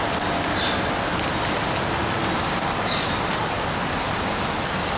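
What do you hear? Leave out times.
Backyard chickens pecking popcorn off bare dirt: soft scattered pecking clicks over a steady outdoor hiss.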